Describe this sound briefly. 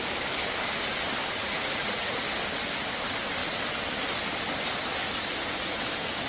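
Fast-flowing mountain stream rushing over rocks: a steady wash of water noise.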